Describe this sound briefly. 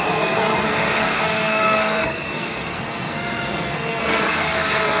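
Clicks and knocks of plastic parts being handled and fitted.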